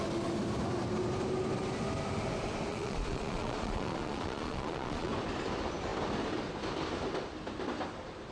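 Hanshin electric train moving along the platform: a motor whine at first, then wheels knocking over rail joints as the sound fades away.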